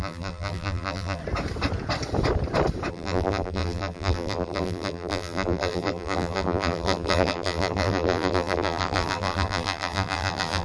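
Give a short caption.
Half-scale Case steam traction engine working under load pulling a plow, its exhaust chuffing from the smokestack in a quick, even beat.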